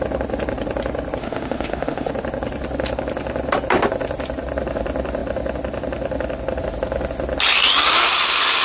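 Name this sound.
angle grinder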